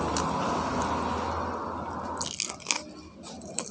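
Close-up chewing of pork curry and rice, picked up by a clip-on microphone on the eater's shirt. About two and a half seconds in it turns to a string of crisp crunches and clicks.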